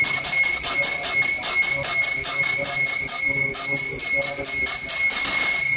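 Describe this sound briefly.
Hindu puja hand bell (ghanta) rung rapidly without pause, a loud steady ringing of several high bell tones.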